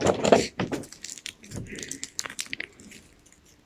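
Small hard plastic pieces handled by hand, a Kinder Surprise toy capsule and its toy: a cluster of clicks and rattles about a quarter second in, then scattered lighter clicks that die away after about three seconds.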